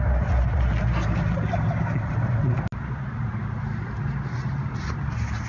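Steady low rumble of road traffic, with a faint voice about two seconds in. The sound briefly drops out near the three-second mark.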